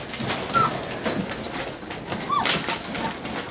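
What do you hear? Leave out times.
Schnauzer puppies giving a few short, high whimpers, over the crackle of newspaper and scrabbling paws in their wire pen.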